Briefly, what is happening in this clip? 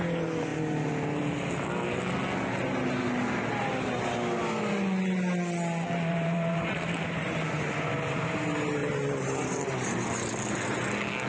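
Several racing cars' engines passing one after another on a circuit straight, their engine notes overlapping and rising and falling in pitch as each car goes by.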